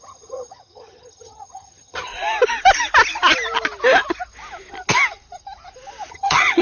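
Rural field ambience: a steady high insect drone and faint short chirping calls. A run of loud, harsh cries breaks in about halfway through, and two more come near the end.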